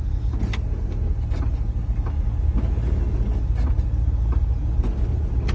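Chevrolet 350 small-block V8 idling steadily, heard from inside the cab, with light clicks about once a second as the windshield wipers run.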